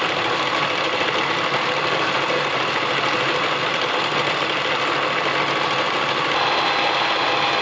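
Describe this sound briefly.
Electric stand mixer running steadily with a high motor whine, its twin beaters whipping chocolate mousse powder and milk in the bowl.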